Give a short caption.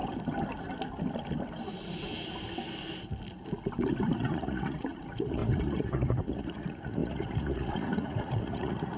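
A scuba diver breathing through a regulator underwater.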